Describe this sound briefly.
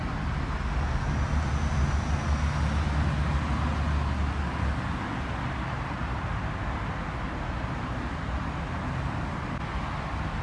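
Steady road traffic noise.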